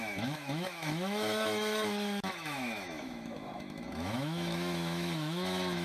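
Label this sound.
chainsaw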